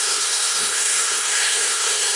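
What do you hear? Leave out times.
Angle grinder grinding away the bulk of a steel railroad spike to form a bottle opener's lip.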